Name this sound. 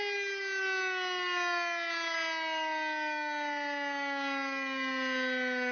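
siren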